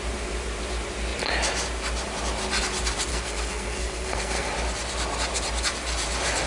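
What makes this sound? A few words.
paintbrush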